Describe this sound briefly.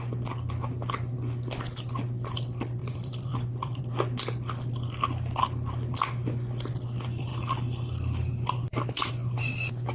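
Close-miked crunching and chewing as someone bites into brittle flat white sticks: a constant run of sharp crunches, over a steady low hum.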